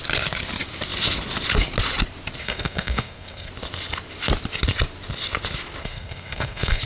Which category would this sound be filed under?
Sound effects > Other